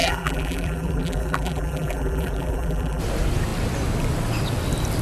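Swimming-pool water lapping and trickling around a person standing in it, with a few small splashes near the end.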